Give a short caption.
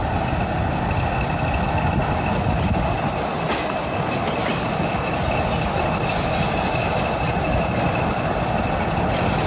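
Train running on the rails with a continuous rumble.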